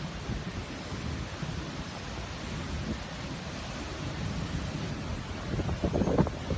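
Hurricane wind and heavy rain: a steady rushing hiss, with stronger gusts buffeting the microphone near the end.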